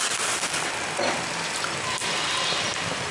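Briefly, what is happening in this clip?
Wood fire burning in the feed tube of a mud-built rocket stove: a steady hiss broken by sharp crackles and pops.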